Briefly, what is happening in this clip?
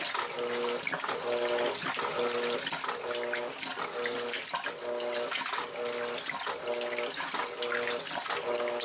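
Electrolux Premium Care LWI13 washing machine agitating a load.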